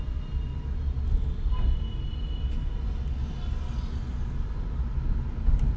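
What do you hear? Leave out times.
City traffic heard from inside a moving car: a steady low road rumble, with vehicle horns tooting several times.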